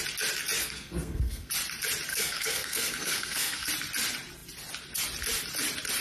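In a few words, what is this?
spray bottle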